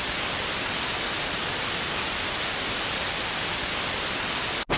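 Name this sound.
static noise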